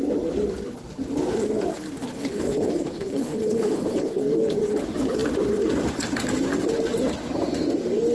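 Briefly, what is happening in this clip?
Several Pakistani high flyer pigeons cooing, their coos overlapping and wavering up and down without a break.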